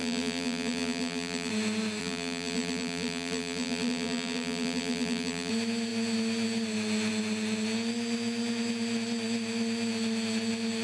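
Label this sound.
quadcopter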